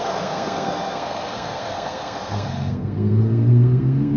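Loud, steady rush of blown air, like a hair dryer or blower fanning the barbecue's red-hot charcoal, cutting off abruptly about three seconds in. A low humming drone with a few steady tones follows.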